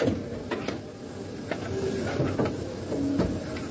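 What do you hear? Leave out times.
Polar industrial guillotine paper cutter running with a steady machine hum.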